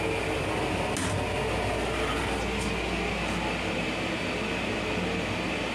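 Steady hum of a Long Island Rail Road M9 railcar heard from inside its restroom: the car's ventilation and running noise. One sharp knock about one and a half seconds in.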